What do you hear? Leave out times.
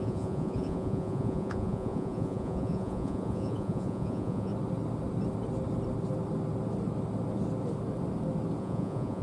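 Inside an airliner's cabin while taxiing: the underwing turbofan engines at idle give a steady low rumble with a constant hum in it, mixed with cabin air noise.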